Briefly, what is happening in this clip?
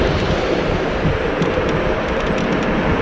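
Riding noise on a Xiaomi Mi Pro 2 electric scooter moving along a road at speed: wind rushing over the microphone and a steady rumble of the tyres on the asphalt, swelling a little now and then.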